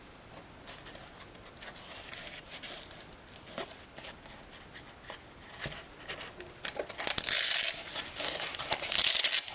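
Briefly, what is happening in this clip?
Padded fabric protective insert for a PVS-14 night-vision monocular being handled, squeezed and folded.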